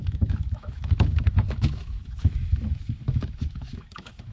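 Water slapping and knocking against a bass boat's hull, many irregular knocks over a low rumble of wind on the microphone.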